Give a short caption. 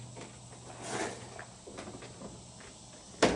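A few sharp knocks and clunks of hand work on a truck door.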